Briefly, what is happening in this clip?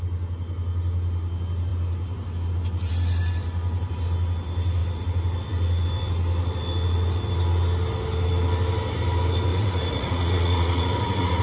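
Kansas City Southern freight train's diesel locomotive horn sounding for a grade crossing, several tones at once.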